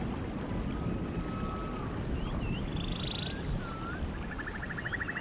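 Rainforest ambience: a steady low rushing of water with animal calls over it. A long level whistle comes about half a second in, then from about halfway several swooping whistled notes, each followed by a rapid pulsed trill, at a higher and a lower pitch.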